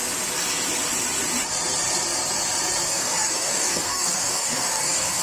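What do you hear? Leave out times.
Large sawmill band saw running and ripping a timber plank lengthwise: a steady, unbroken rush of machine and cutting noise with a strong high hiss.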